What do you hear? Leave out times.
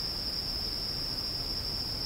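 Steady high chirring of crickets.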